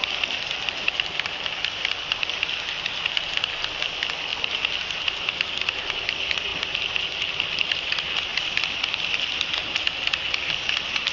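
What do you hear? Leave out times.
HO-scale model trains running past on the layout's track.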